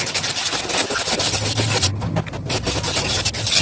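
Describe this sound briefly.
Steel trowel scraping and smoothing the surface of a freshly laid cement floor in repeated strokes.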